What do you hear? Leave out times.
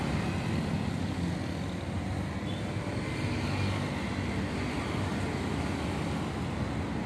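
Road traffic passing: motorcycles and cars go by with steady engine and tyre noise.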